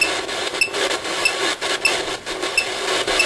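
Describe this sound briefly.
Ghost-hunting 'spirit box' phone app playing steady static through the phone's speaker.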